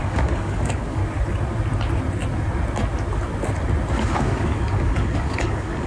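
Domestic cat purring close to the microphone, a steady low rumble, with small scattered clicks as it licks and nibbles at its paw.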